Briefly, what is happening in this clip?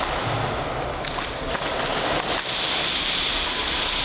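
A steady rushing noise with a few scattered sharp cracks of airsoft gunfire.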